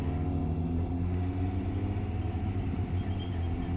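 Motorcycle engine running steadily at low road speed, recorded from the bike's onboard camera.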